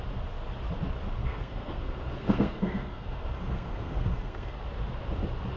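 Running noise inside a moving electric train: a steady rumble of wheels on the rails, with a brief louder clatter about two and a half seconds in.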